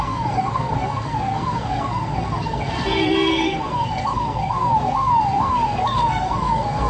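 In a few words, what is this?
police siren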